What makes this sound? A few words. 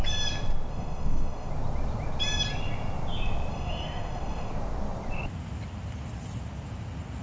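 turkey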